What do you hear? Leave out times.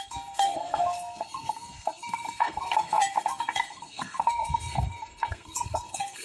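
Neck bells on browsing mithun clanking irregularly: several bell tones ring and overlap as the animals move, struck again and again with sharp clicks.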